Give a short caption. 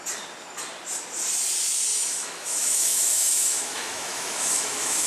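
Kintetsu red-and-white commuter train running along the platform, with a steady rumble of wheels on rail.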